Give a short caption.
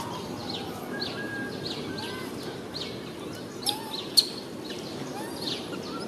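Outdoor ambience: birds chirping with many short, high calls over a steady background hum.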